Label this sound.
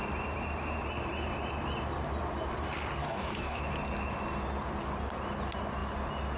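animal call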